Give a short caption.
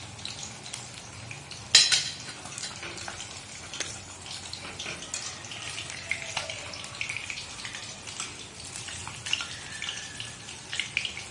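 Besan-coated fish pieces sizzling in hot oil in a steel kadai, a dense crackle throughout.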